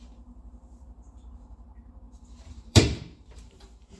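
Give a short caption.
Wooden bathroom vanity cabinet doors being opened and shut: a string of about seven knocks and thuds.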